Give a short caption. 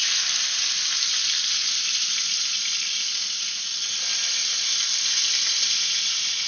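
Kingfish steaks frying in hot avocado oil in a skillet.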